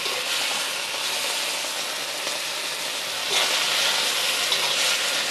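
Seared beef slices sizzling in a hot wok as they are scooped out with a spatula, the wok still hot after its burner was switched off. The sizzle is a steady hiss that grows a little louder about halfway through.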